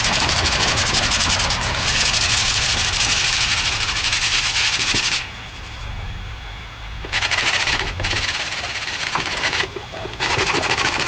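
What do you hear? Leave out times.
Plywood subwoofer box being sanded by hand, a steady scratchy rasp of quick back-and-forth strokes over its primed top.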